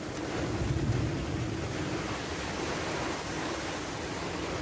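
Storm wind of about forty knots blowing over a sailboat, with rain, as a loud steady rushing noise with a low hum running beneath it; it grows louder about half a second in and then holds.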